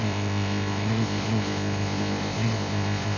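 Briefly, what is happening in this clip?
Longtail boat's exposed, open-mounted car-type engine running steadily at cruising speed, a loud constant drone over the hiss of spray and wind.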